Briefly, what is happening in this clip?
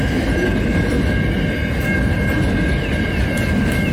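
Freight train's container wagons rolling past with a steady rumble and a continuous high-pitched wheel squeal. Scattered clicks sound as wheels pass over rail joints.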